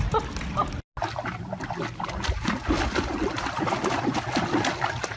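A puppy giving a few short, high whimpers while paddling in a pool, then water splashing and sloshing as a dog dunks its head into the pool from the edge.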